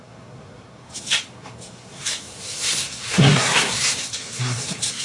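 Soft rustling and light knocks of a backpack and bedding being handled and set down on a bunk, with a short low voice sound, a grunt or sigh, about three seconds in.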